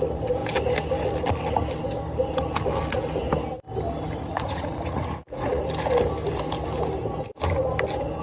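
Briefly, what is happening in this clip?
Light clicks and rustles of plastic cups, dome lids and paper cup sleeves being handled on a café counter, over a steady hum. The sound drops out abruptly several times.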